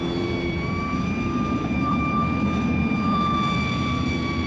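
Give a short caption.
Small battery-powered RC plane's electric motor and propeller whining high overhead in flight.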